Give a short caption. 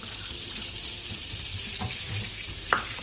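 Chopped garlic sizzling steadily in melted vegetable-fat spread in a hot nonstick pan, stirred with a wooden spoon.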